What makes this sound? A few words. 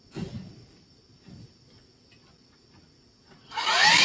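machine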